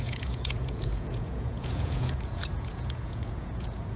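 Tube cutter being turned around the thin steel can of a cheap 18650 lithium-ion cell to cut off its bottom end: faint, scattered clicks and crunches of the cutter wheel working on the metal, over a low steady hum.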